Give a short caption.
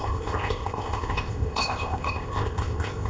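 A spoon stirring yeast and sugar into water in a small bowl, with many quick, light clinks against the bowl's sides. This is the yeast being dissolved before it is left to activate.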